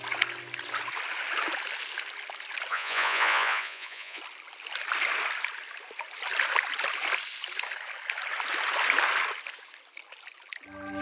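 Small waves washing onto a pebble shore: each surge a hiss of breaking foam that swells and ebbs about every two seconds, with light clicks of shingle. The waves die away near the end.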